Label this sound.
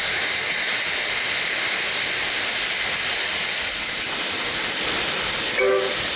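steam locomotive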